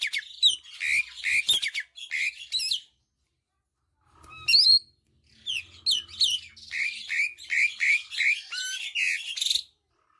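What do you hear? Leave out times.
Javan pied starling (jalak suren) singing at close range.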